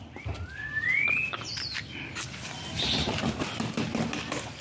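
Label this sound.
rooster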